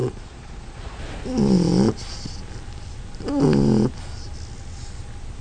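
Shar Pei snoring in its sleep: short, pitched snores, each about half a second long, coming regularly about every two seconds.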